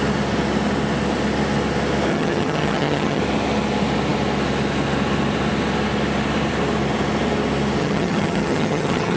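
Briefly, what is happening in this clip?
Cessna 172 SkyHawk II's four-cylinder Lycoming piston engine and propeller running steadily in flight, heard from inside the cabin with the rush of air over the airframe.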